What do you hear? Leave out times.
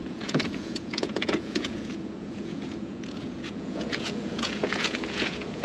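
Racing harness webbing rustling, with its metal buckle hardware clicking and jingling as the straps are handled and pulled through.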